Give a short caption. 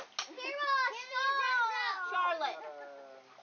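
Young children shouting and squealing with excitement, with several sharp knocks of a stick striking a cardboard piñata.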